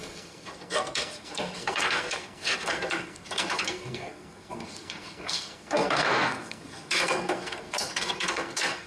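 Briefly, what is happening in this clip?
Hands fitting a motherboard I/O backing plate into the rear of a PC case.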